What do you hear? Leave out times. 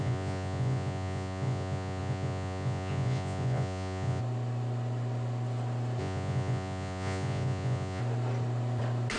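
Stacked washer-dryer running with a steady electric hum, over scattered knocks and clunks of laundry and closet handling.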